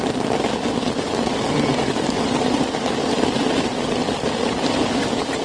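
A lamb sucking milk from a feeding bottle, a steady rough noise close to the microphone.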